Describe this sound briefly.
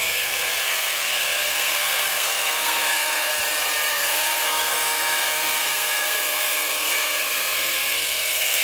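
A few light clicks and knocks from handling the tool and board.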